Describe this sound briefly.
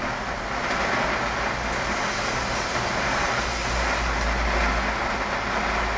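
Heavy rain pouring down in a steady hiss.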